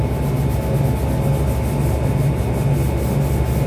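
A pastel rubbed back and forth across paper on an easel board, a steady scratchy scrubbing in repeated strokes as a background is coloured in.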